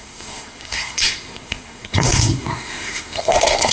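Twenty-sided dice being shaken and rolled onto a wooden table: a click about a second in, then two short clattering bursts. The roll is a spell check that comes up a fumble.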